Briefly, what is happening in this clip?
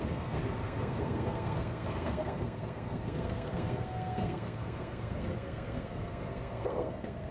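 Running noise inside a Kintetsu electric train.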